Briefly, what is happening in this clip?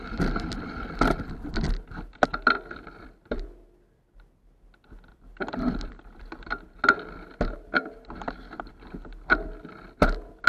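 Mountain bike riding down a rough dirt forest trail: the bike and camera mount rattle and click sharply over bumps, over a steady mechanical buzz.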